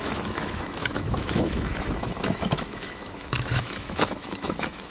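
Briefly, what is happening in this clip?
Electric unicycle riding down a rocky dirt trail: the knobby tyre crunching over loose stones, with irregular knocks and rattles and wind rushing on the microphone.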